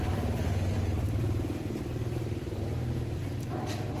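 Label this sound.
engine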